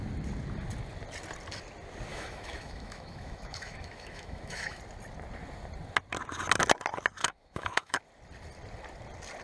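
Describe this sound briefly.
Lake water lapping among floating slush ice, with scattered faint ticks.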